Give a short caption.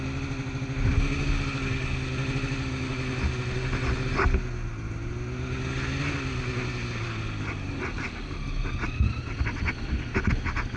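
Snowmobile engine under way.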